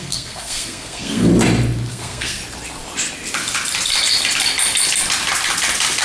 Wyspa Sobieszewska, Gdańsk, Poland - Orkiestra Hałasów